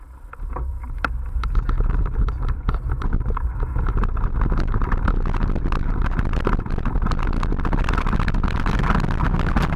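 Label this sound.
bicycle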